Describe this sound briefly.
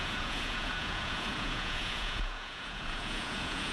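KTM 250 XC-W two-stroke engine being ridden on a dirt trail, its revs rising and falling with the throttle, with wind rushing over the helmet-camera microphone.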